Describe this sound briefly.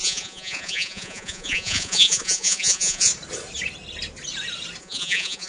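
Small cage birds in an aviary, Java sparrows among them, chirping continuously: many short, high chirps overlapping one another.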